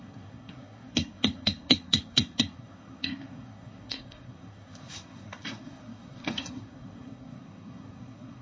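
Brass mallet tapping a steel dapping punch into a slice of metal tubing on an anvil to flare its ends: seven quick, sharp strikes about one and a half seconds in, followed by a few lighter clinks as the punch and the piece are set down and handled.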